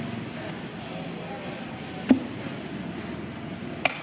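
A heavy curved knife chopping through a giant trevally into a wooden chopping block: a sharp chop about two seconds in and another near the end, with a fainter knock about a second in. A steady background hiss runs underneath.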